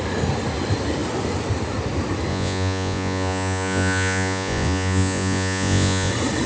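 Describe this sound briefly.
Ocean surf breaking and washing on the beach, heard as a steady low noise, with wind rumbling on the microphone.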